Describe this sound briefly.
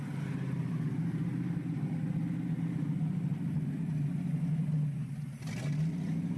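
V8 engine swapped into a small vintage tractor, running and revving up and down repeatedly as the tractor drives.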